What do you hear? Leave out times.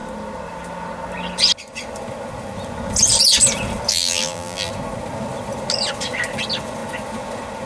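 Common starlings calling in short, scattered bursts of high calls, about half a dozen times, over a faint steady hum.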